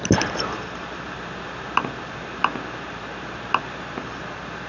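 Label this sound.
computer mouse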